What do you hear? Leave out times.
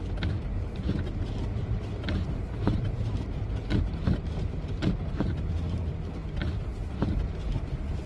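Car driving through a blizzard, heard from inside the cabin.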